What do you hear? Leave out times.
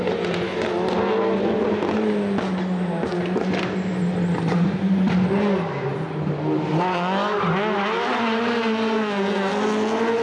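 BMW E30 M3 Group A rally car's S14 2.3-litre straight-four engine revving hard at speed.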